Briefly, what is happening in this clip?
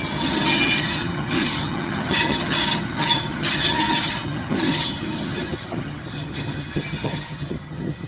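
South Australian Railways Bluebird diesel railcar approaching and passing.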